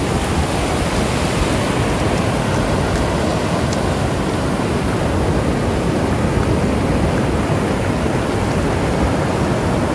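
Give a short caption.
Ocean surf breaking and washing ashore in a steady, even rush, with wind buffeting the microphone.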